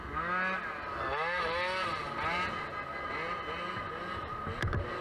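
Scooter engine revving up and falling back in a few quick blips while riding, over steady road noise. Two sharp cracks come close together near the end.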